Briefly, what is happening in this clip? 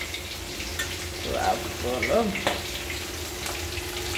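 Turmeric-coated fish pieces shallow-frying in hot oil in a steel kadai: a steady sizzle with scattered sharp crackles of spattering oil, and the scrape of a spatula turning the pieces.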